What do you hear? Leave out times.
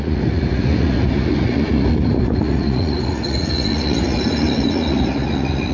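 Passenger coaches of an intercity train rolling past on the station track.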